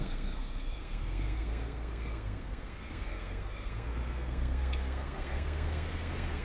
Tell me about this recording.
walking on the Road, Traffic Sound, Binaural recordings